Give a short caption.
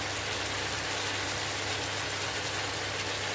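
Chicken and string beans sizzling and simmering in adobo sauce in a pan, a steady hiss over a low hum.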